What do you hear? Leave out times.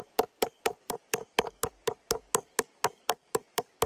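Metal meat-tenderizing mallet beating a thin slice of raw pork on a wooden cutting board.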